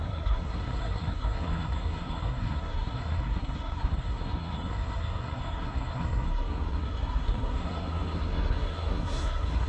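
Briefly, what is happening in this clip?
Diesel freight locomotive running steadily: a continuous low rumble with several steady whining tones over it.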